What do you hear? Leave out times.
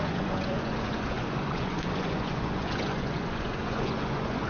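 Twin Yamaha outboard motors on a center-console boat running steadily at cruising speed, an even hum.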